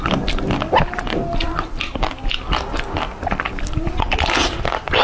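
Mouth-sounds eating a frozen dessert with a hard blue shell and orange filling: biting and chewing, a quick run of small crisp cracks and clicks, with a longer, denser wet sucking noise about four seconds in.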